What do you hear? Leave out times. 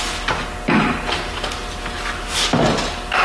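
Plastic fuel jugs being handled on a wooden workbench: irregular knocks and clunks as the jugs are picked up, set down and their caps worked, over a faint steady hum.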